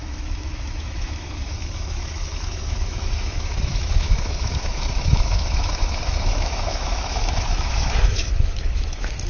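Vehicle engine running steadily under a broad rushing noise, with a heavy, uneven low rumble; the rushing thins out near the end.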